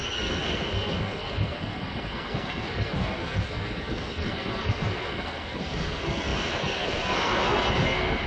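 South West Trains passenger train running past across the level crossing, a steady mechanical rumble that eases off near the end as the last coach clears, with wind buffeting the microphone.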